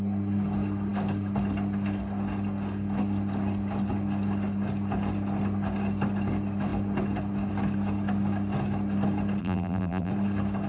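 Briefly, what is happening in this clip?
Midea front-loading washing machine turning its drum on the rinse cycle.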